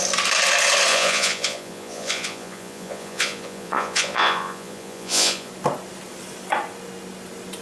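Pine nuts poured into a plastic food processor bowl, a rattling patter lasting about a second, followed by scattered light taps and clinks as the small glass bowl is emptied with a spatula.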